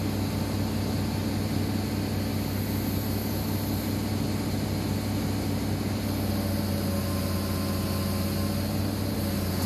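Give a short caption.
Excavator's diesel engine idling steadily close by.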